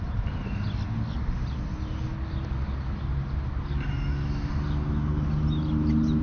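A motor vehicle's engine running low and steady, growing louder over the last few seconds as it draws near, over a low outdoor rumble. A few faint bird chirps come through.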